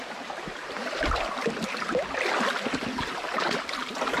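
Small, shallow rocky creek trickling and babbling, with scattered faint crackles on top.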